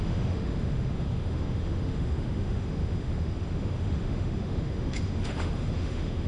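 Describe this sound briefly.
A large waterfall and its churning water, a steady rush heavy in the low end.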